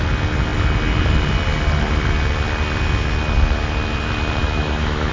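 FW450 450-size electric RC helicopter flying low: steady whine of its electric motor and spinning rotors, with an uneven low rumble of wind on the microphone.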